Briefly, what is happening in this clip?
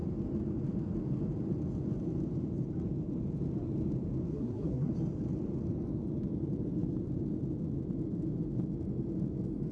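Steady cabin noise inside a Boeing 737-900 climbing after takeoff: its CFM56-7B turbofans and the airflow make a dense, even low rumble.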